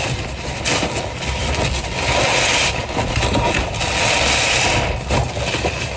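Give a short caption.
Soapy bath sponges squeezed and wrung by rubber-gloved hands in a basin of thick suds.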